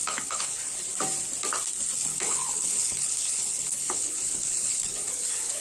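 Chopped capsicum and onions sizzling in hot oil in a non-stick pan while a spatula stirs them. Scattered scrapes and taps of the spatula against the pan are heard throughout.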